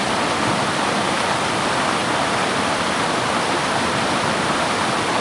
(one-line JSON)
{"title": "種瓜坑溪, 種瓜路桃米里, Puli Township - Stream sound", "date": "2016-04-21 11:39:00", "description": "Faced with streams\nZoom H2n MS+ XY", "latitude": "23.95", "longitude": "120.91", "altitude": "576", "timezone": "Asia/Taipei"}